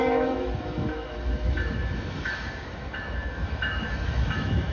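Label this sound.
train horn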